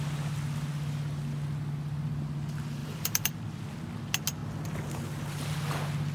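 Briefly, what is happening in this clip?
Small waves washing gently onto a sandy beach.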